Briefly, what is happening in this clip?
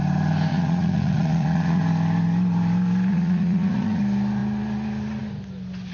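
Off-road race truck's engine running hard on a dirt course, its pitch rising and falling with throttle and gear changes.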